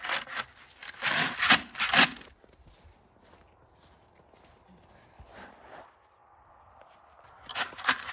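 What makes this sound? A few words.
footsteps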